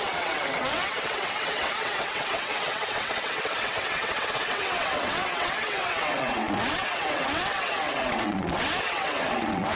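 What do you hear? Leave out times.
Honda CBR sport bike engine revved while standing still.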